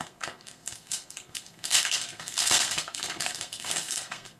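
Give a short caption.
Packaging of an art-plate prize being handled.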